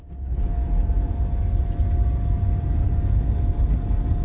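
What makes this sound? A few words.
car interior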